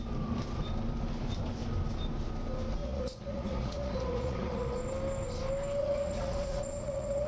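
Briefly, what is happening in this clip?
Volvo B7TL double-decker bus on the move, heard inside from the upper deck: a steady engine and road rumble with the loud whine of its cooling fan.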